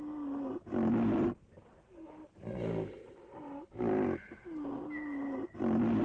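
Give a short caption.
Large animal calls: drawn-out pitched calls alternating with short, loud, harsh calls.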